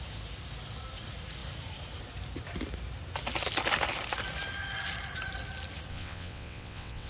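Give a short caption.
An insect's steady, unbroken high-pitched drone over a low outdoor rumble.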